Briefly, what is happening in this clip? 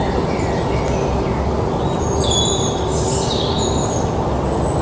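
Birds chirping on and off, with a few quick trills, over a faint steady hum.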